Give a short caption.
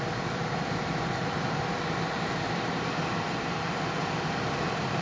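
Steady engine and road noise of a vehicle driving at speed on a highway.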